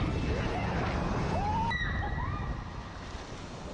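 Point-of-view ride noise on a wooden roller coaster: a heavy rush of wind on the microphone and rumble of the train on the track, with riders' yells rising in pitch. It eases somewhat over the last second or so and then cuts off abruptly.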